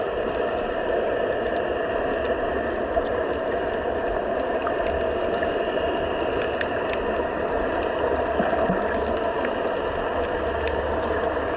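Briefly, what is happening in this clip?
Underwater ambience picked up by a GoPro Hero 10 in shallow sea water: a steady hum and hiss, with a few faint ticks scattered through.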